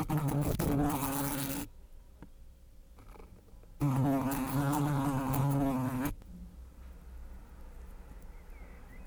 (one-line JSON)
{"title": "Mont-Saint-Guibert, Belgique - Fly eating", "date": "2016-06-05 14:25:00", "description": "In the collection of the all-animals eating, here is the fly. It was very complicate to elaborate a strategy to record this kind of insect, fierce and moving. I disposed a very attractive carrion, a too old dry cat food. It was disgusting. Above, I put a transparent plastic box with a big hole done on purpose. I sticked a recorder exacly above the carrion (poor recorder !), with no more than 5 millimeters free, and I let the fly go on. The 5 millimeters free space is inteded to force the fly to walk on the recorder as the outside of the carrion was enveloped in a plastic film, the free space to lick was the recorder side. A moment, two flies are interested but the second one is distant. You can here the first insect fly over, it licks and immedialy, feel insecure. It walks again to carrion, licks, walk, fly... This is a fly life...", "latitude": "50.64", "longitude": "4.61", "altitude": "123", "timezone": "Europe/Brussels"}